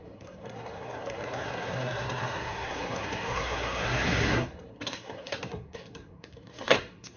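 Domestic electric sewing machine stitching a seam for about five seconds, speeding up just before it stops abruptly. A few light clicks and taps follow.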